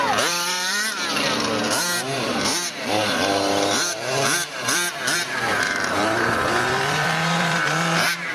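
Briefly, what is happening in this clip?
Engines of 1/5-scale King Motor X2 petrol RC trucks, small two-stroke motors, revving up and down over and over as the trucks are driven hard. The pitch keeps rising and falling, with two engines often heard at once.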